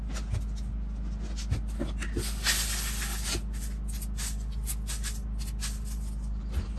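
Cornflakes being crushed by hand in a plastic bowl: scattered short crackles and rustling, with a louder hissing rustle about two and a half seconds in, over a steady low hum.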